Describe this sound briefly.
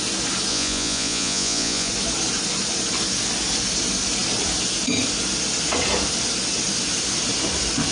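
Steady hiss with a few sharp knocks of rubber flip-flops on concrete as puppies play with them.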